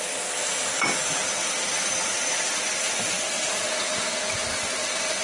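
Asparagus, collards and tomatoes sautéing in a pan, a steady sizzling hiss, with one short click about half a second in.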